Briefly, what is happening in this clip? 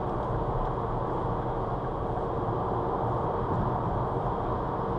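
Car driving at motorway speed, heard from inside the cabin: steady tyre and road noise with engine hum, broken by two brief light thumps.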